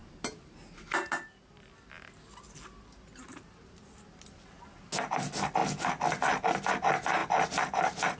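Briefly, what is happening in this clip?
Stone pestle (nora) rubbed back and forth over mustard seeds on a flat grinding stone (shil), grinding them to a paste.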